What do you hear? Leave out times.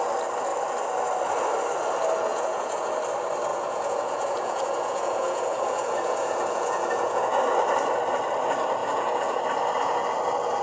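HO-scale Dash 9-44CW model locomotive's sound decoder playing a GE 16-cylinder diesel prime mover through its small onboard speaker, running steadily with tones that drift slowly in pitch as the model moves along the track.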